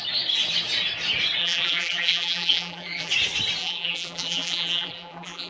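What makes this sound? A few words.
parrots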